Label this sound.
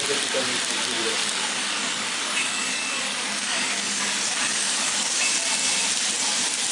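model train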